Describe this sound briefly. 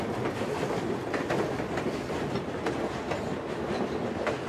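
Chesapeake & Ohio 2-6-6-2 Mallet steam locomotive No. 1309 passing close.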